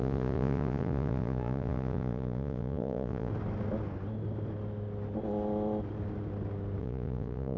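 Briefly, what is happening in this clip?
Triumph Street Triple RS 765's three-cylinder engine through an SC Project S1 exhaust, heard from the rider's seat.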